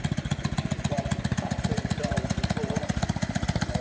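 An engine idling steadily, a fast, even pulse.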